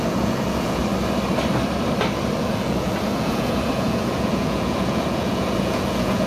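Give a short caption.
Diesel engines of JCB backhoe loaders running steadily while digging. Now and then a sharp knock sounds as a bucket strikes the broken concrete slab and rubble.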